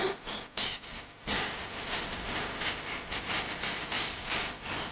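Car driving along an open road: a steady hiss of road and wind noise, broken by irregular short hissing surges two or three times a second.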